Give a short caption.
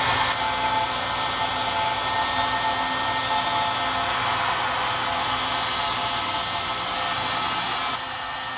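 Electric hot-air gun blowing steadily, pressed onto a pellet smoke tube to light the wood pellets.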